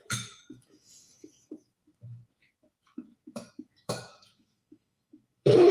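Spoons and forks clinking and scraping on plates during a meal: a few separate light clinks with small taps between them, then a louder, brief noise near the end.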